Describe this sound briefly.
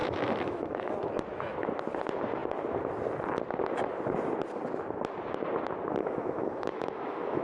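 Many New Year's fireworks rockets going off at once: a continuous crackling din of bursts with frequent sharp, irregular bangs throughout.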